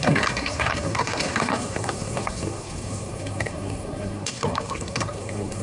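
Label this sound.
water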